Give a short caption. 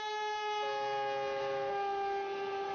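Diesel locomotive horn.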